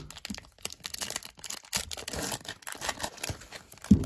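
Foil wrapper of a Panini Chronicles football card pack being torn open, with many irregular crinkles and crackles as the foil is pulled apart.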